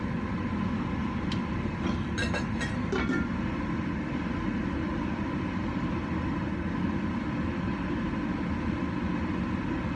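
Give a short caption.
Vegetables cooking in a wok over a gas burner: a steady hiss and rumble throughout.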